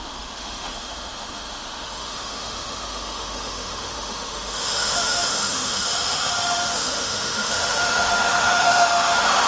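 Wilmont belt grinder running, its abrasive belt whirring steadily; about four and a half seconds in, a steel knife blade is pressed to the moving belt and a loud grinding hiss sets in as the blade is flat ground.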